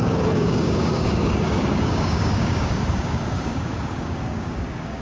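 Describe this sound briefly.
Diesel engines of heavy-haul trucks driving past close by.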